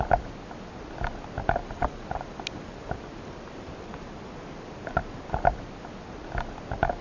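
Underwater clicks and knocks coming in four short clusters a second or two apart, over a faint steady hiss, with one sharper high click in between.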